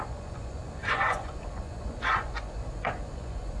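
Soft, scratchy rustles of dry sphagnum moss being packed by hand around an orchid's roots in a small plastic pot: a few brief bursts, with a sharp click about three seconds in.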